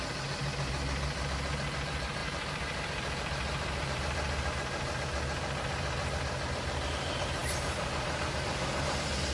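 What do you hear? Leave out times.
Mercedes-Benz truck's diesel engine idling with a steady deep rumble.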